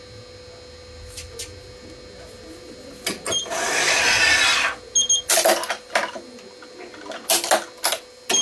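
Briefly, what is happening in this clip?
Badminton racket stringing on a stringing machine.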